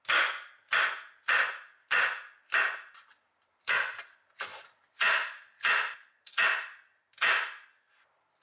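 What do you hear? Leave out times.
Kitchen knife slicing chillies on a wooden cutting board.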